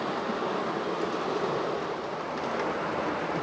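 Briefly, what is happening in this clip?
OO gauge Hornby GWR King class model locomotive and coaches running along the layout track: a steady rolling whir of wheels on the rails.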